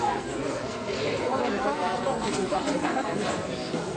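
Several people talking at once: steady background chatter of voices, no single speaker standing out.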